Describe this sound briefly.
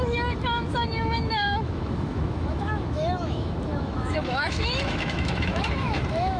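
Automatic car wash heard from inside the car: a steady rush of water spray and cloth brushes rubbing over the windows and body.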